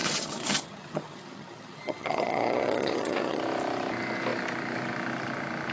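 Small electric motor of a homemade RC boat whining as it drives the propeller. It comes in about two seconds in with a quick rise in pitch, then holds steady and fades slightly. The builder says the motor is overloaded. A few clicks and a brief rustle come before it.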